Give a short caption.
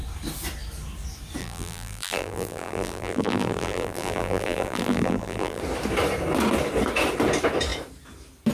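Clear plastic food storage containers being handled and set down on a metal wire shelf rack.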